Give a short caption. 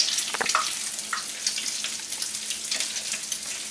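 Egg-coated bread slices sizzling and crackling in hot frying oil in a pan.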